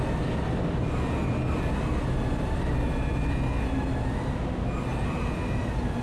Soundscapes > Indoors
Field recording in the garage of a catamaran ferry as it approaches a port. Engine noise and people can be heard.